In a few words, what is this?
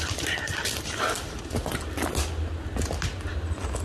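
footsteps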